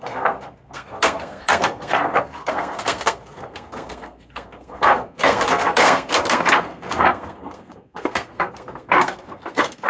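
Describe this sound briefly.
Thin white plastic reflector sheet of an LED TV backlight crinkling and rustling as it is handled and lifted off the LED strips, with quick irregular crackles throughout.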